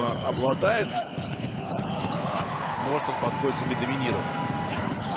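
Basketball game sound in an arena: a ball bouncing on the hardwood court over steady crowd noise, with voices calling out now and then.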